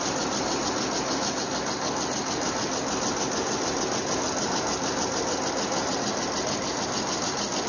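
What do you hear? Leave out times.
Multi-head ShengMing sequin embroidery machine running, its needle heads stitching in a fast, even clatter that never lets up.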